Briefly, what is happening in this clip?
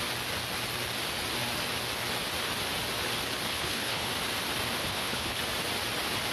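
Ultrasonic cleaner running a cleaning cycle.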